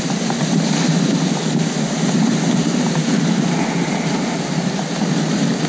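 Dog sled gliding over a packed snow track: a steady rushing noise from the runners, with wind on the microphone and a few faint clicks.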